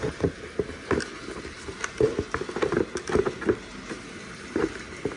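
Scattered light plastic clicks and knocks as the housing halves of a Harman Kardon Onyx Studio 3 speaker are handled and fitted back together. The sharpest knock comes about two seconds in.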